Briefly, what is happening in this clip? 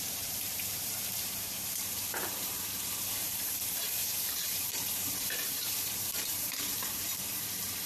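Masala frying and sizzling in oil in a pressure cooker pot.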